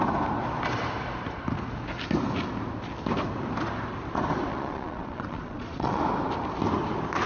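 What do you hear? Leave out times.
Tennis rally.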